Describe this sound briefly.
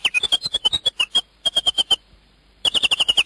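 Bird calls.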